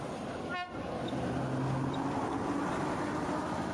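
Vintage coast tram motor car passing close by: steel wheels rumbling on the rails with a low motor hum, growing louder as it comes alongside. A very short horn toot sounds about a second in.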